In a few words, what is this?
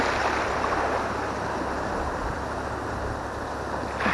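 water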